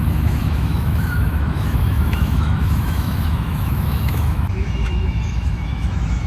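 Wind rumbling on the microphone, with a few faint bird chirps now and then.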